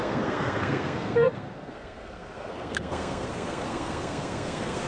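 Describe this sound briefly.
Small waves washing in the shallows, with wind buffeting the microphone.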